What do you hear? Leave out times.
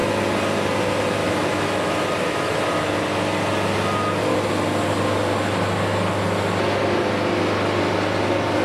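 Band sawmill running under load as its blade cuts along a rainbow poplar log: a steady, loud machine drone with an even pitch.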